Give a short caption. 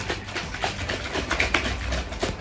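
Plastic shaker cup shaken by hand, mixing energy-drink powder into water: many small quick knocks and sloshing.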